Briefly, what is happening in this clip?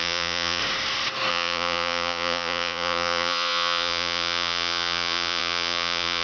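High-power vacuum running steadily with a faint whine, drawing loosened carbon out of a blower engine's exhaust port.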